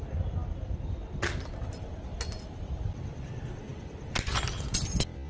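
Toy BB gun firing: three sharp snaps about half a second apart, the last two trailed by a short high clink, then a quick cluster of shots about four seconds in.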